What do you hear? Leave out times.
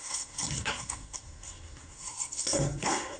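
Fleshy leaves of a black rose aeonium rustling and snapping as they are pulled off the rosette by hand, in scattered short clicks and rustles.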